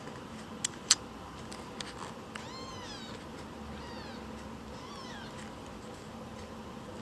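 Very young kitten mewing: three thin, high-pitched mews, the first arching up and down about two and a half seconds in, the next two shorter and falling. Two sharp clicks a little after half a second in are the loudest sounds.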